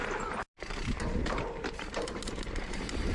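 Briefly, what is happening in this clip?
Mountain bike riding fast down a dirt trail: wind rushing over the microphone with a heavy low rumble, and tyres and frame rattling over rough ground in constant small clicks and knocks.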